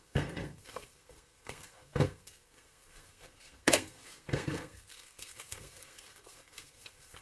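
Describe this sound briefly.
Thin plastic makeup bag crinkling and rustling as it is handled and small makeup items are packed into it, in irregular crackles with a few louder ones spread through.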